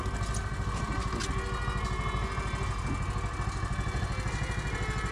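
Fishing boat's engine running steadily with a fast, even beat, with a few faint knocks on the deck.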